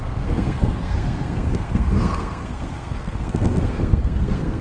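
Wind buffeting the microphone of a camera on a road bike ridden at race speed in a group: a loud, fluctuating low rush of noise.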